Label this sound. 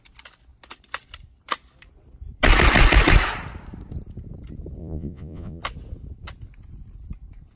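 gunfire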